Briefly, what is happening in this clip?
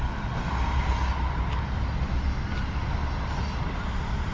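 City street traffic: steady road noise from passing cars and buses.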